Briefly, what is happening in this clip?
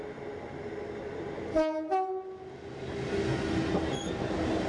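DRS Class 66 diesel locomotive growing louder as it approaches, its two-stroke EMD V12 engine working.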